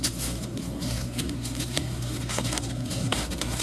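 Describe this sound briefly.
Hockey trading cards handled and flipped through by hand, giving many light clicks and taps of card on card over a steady low hum.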